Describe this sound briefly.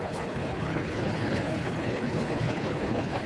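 Double-stack container freight train rolling steadily past, its well cars' wheels running and clattering on the rails.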